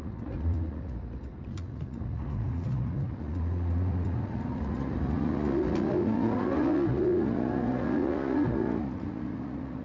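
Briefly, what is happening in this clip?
Porsche 991.2 911 GT3 RS's naturally aspirated 4.0-litre flat-six heard from inside the cabin, running at low revs while cruising.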